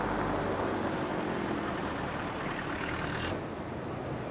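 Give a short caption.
Road traffic noise.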